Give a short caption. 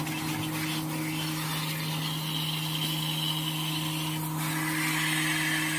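Three-line V-fold paper hand towel folding machine running at speed: a steady low hum under a dense, fast mechanical rattle.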